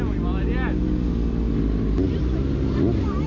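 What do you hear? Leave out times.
Sport motorcycle engine running steadily at low revs while rolling at walking pace, heard close up from the rider's helmet.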